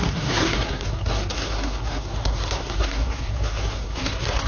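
A clear plastic bag crinkling as it is handled and opened, a continuous run of small crackles.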